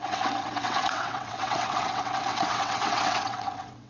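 Iced coffee being sucked up through a plastic straw: one continuous slurping sound of liquid and air, lasting about three and a half seconds, with a single sharp click about a second in.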